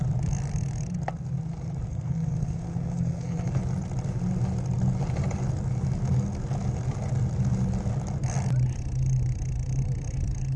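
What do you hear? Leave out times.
Bicycle rolling over an asphalt road, heard through a camera mounted low beside the wheel: a steady low rumble, with a few sharp knocks from bumps.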